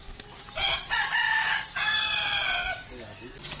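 A rooster crowing once: a long crow starting about a second in, with a short break in the middle and falling in pitch at the end.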